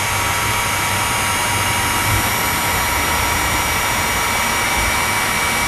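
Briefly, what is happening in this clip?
Electric heat gun running steadily, its fan blowing a continuous rush of hot air with a faint steady whine, shrinking heat-shrink tubing over a soldered wire splice.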